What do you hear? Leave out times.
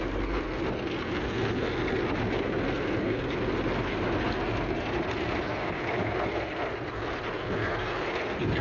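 Steady noise heard from inside a moving car in a heavy rainstorm: rain on the car and tyres on the wet, flooded road.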